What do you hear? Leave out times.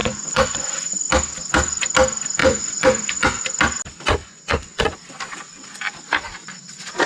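A machete chopping into a green bamboo pole.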